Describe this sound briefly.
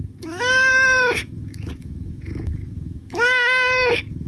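Domestic cat meowing repeatedly.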